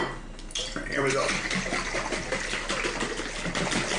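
Water and honey sloshing in two capped glass mason jars being shaken by hand, after a knock of glass at the start: the water shake test for real versus imitation honey.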